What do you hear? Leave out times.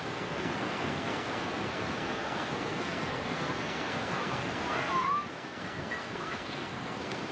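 Ocean surf breaking and washing in, a steady rushing noise, with wind blowing on the camcorder microphone.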